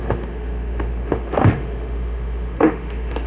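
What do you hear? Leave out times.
Cardboard phone packaging being handled: a scatter of taps, knocks and scuffs as the outer sleeve comes off the rigid box and fingers work at the lid.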